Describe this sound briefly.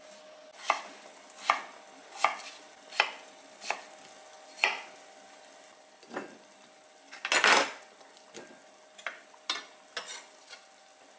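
Kitchen knife cutting boiled potatoes on a wooden cutting board.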